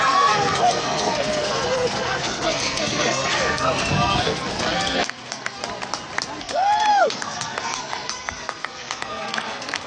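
Roadside crowd cheering and calling out to passing marathon runners, over the patter of many running footsteps on the road. About six and a half seconds in, one long rising-and-falling whoop stands out.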